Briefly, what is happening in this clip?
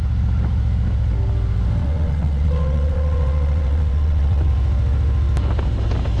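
Harley-Davidson Road Glide Ultra's V-twin engine running steadily on the road, a continuous low rumble.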